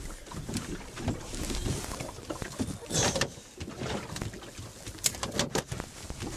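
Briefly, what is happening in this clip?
Wind buffeting the microphone aboard a small open wooden boat at sea, a gusting low rumble, with scattered knocks and clatter from tackle being handled in the boat.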